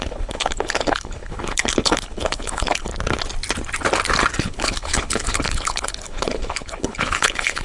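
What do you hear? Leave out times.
Close-miked wet chewing and mouth smacks of someone eating curry, puri and rice by hand, a quick irregular patter of small clicks, with the squelch of fingers mixing curry and rice on a plate.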